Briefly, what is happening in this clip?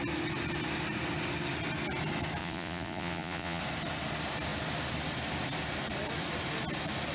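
Heavy diesel engine of a concrete mixer truck running steadily at idle.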